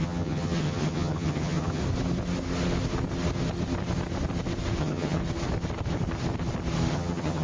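Motorboat engine running steadily with a low hum, under heavy wind buffeting on the microphone.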